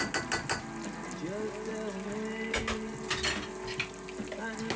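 A metal utensil tapped rapidly against the rim of a stainless steel frying pan, about eight quick taps in a second, then a few single knocks, over gravy bubbling in the pan. A low droning tone rises and then holds steady behind it.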